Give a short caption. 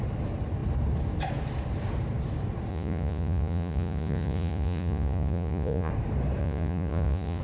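A steady low rumble throughout, with scattered short knocks and clicks.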